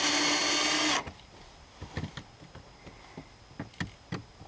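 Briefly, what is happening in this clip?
Black & Decker cordless drill running at a steady whine in three long runs, drilling out the rivets of the old bilge pump mounting bracket. Short knocks and clatter come between the runs.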